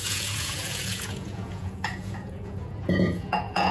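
Water poured from a stainless steel tumbler onto soaking rice and urad dal in a steel plate, a splashing pour that tapers off about one and a half seconds in. Near the end, a few sharp clinks of steel vessels.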